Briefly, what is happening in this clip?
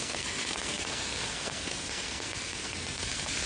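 Steady, heavy rain falling and splashing on hard surfaces, with a dense patter of individual drop taps throughout.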